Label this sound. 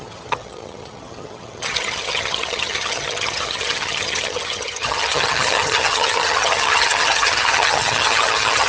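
stream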